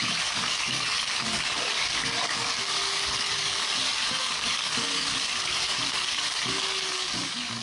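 Flour-dusted beef pieces sizzling in hot olive oil in a frying pan: a steady, loud hiss that fades out near the end.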